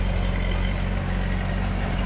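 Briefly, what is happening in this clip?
Diesel engines of earthmoving machines running, their engine speed stepping up and down.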